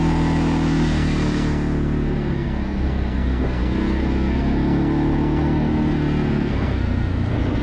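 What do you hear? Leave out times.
Segway Snarler AT6 L ATV's 570 cc single-cylinder four-stroke engine running while under way, its pitch rising and falling several times as the speed changes.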